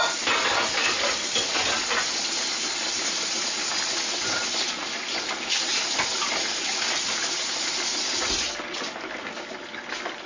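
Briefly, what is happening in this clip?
Pork chop frying in hot oil under the lid of a Presto electric fryer: a steady sizzling hiss with scattered crackles.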